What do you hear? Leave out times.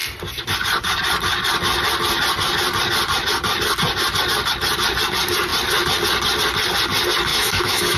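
Wooden craft stick stirring epoxy resin in a paper cup, making faint quick scraping strokes against the cup's sides and bottom as colorant is mixed in until it is no longer streaky.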